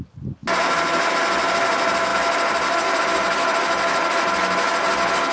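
Metal lathe running: a steady whine over an even hiss, starting abruptly about half a second in.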